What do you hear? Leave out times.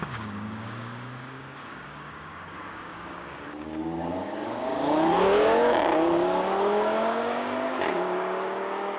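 Car engines accelerating hard past on a road, the engine note climbing and dropping back at each gear change.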